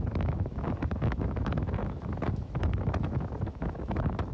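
Heavy wind buffeting the microphone at the open door of a moving passenger train, over the low rumble of the coaches running on the track.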